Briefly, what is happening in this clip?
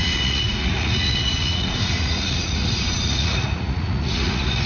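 Steel wheels of freight cars squealing as they roll slowly around a tight curve, high, shifting squeal tones over a steady rumble of the train.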